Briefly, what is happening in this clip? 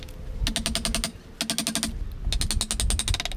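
Wood chisel driven into timber by a wooden mallet.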